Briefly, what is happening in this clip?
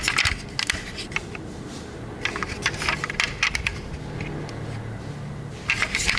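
Die-cast toy cars handled close up: irregular clusters of clicks, rattles and scrapes as the model is turned in the hands and its doors and bonnet are opened.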